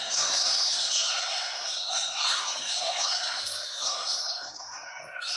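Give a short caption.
Basketball game play on a hardwood gym floor: the ball bouncing and hitting the floor, with the voices of players and spectators echoing in the large hall.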